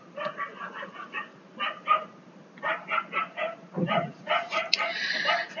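A dog barking faintly in a string of short, repeated barks.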